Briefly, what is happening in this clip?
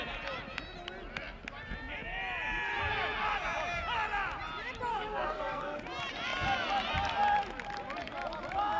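Rugby league sideline voices: spectators and players shouting and calling, several at once and overlapping.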